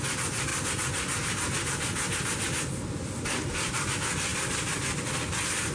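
Stiff-bristled hand brush scrubbed rapidly back and forth over carpet, working baking soda test dirt down into the pile: a quick, even, rhythmic scratching, with a brief pause a little after two and a half seconds in.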